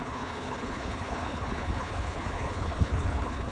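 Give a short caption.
Steady low rumble of an idling coach's diesel engine.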